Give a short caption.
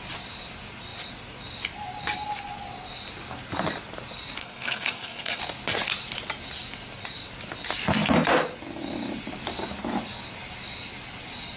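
Clicks, taps and scrapes of antique binocular parts being handled and turned in the fingers: brass eyepiece rings and the body knocking and rubbing.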